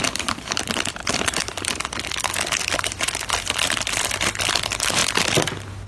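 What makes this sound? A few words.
plastic bag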